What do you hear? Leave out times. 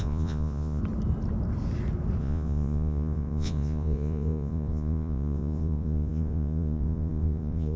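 Shallow bay water sloshing and splashing around a wading angler.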